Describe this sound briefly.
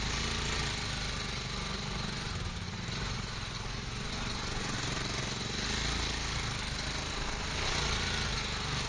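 Quad bike (ATV) engine running steadily under way, heard from the rider's own machine.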